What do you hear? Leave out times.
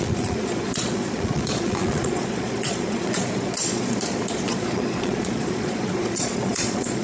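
A person chewing chicken fingers close to the microphone: scattered sharp crunches and mouth clicks at irregular intervals over a faint steady hum.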